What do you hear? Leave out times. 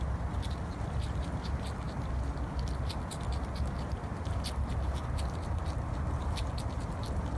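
Striped skunk eating from a pile of food on the ground: irregular small clicks and crunches of its chewing and foraging, over a steady low rumble.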